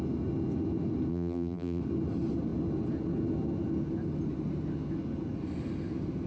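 Jet airliner's engines running, heard from inside the cabin as the plane taxis: a steady, loud low rumble.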